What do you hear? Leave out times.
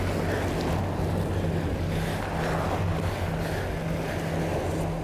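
Sea waves washing against shore rocks, with wind on the microphone and a low steady hum underneath.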